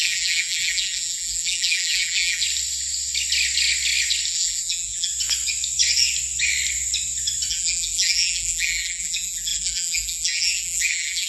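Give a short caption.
Swiftlets twittering: a dense, continuous run of rapid high chirps, over a steady high whine and a low hum.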